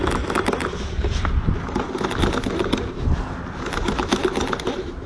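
Irregular small clicks and rattles from hands handling a baitcasting reel and rod, over a low wind rumble on the microphone.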